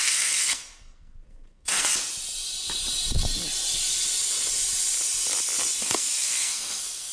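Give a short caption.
Compressed air hissing from an air chuck into a tubeless scooter tire while its bead is being seated, in three long blasts with short gaps between them.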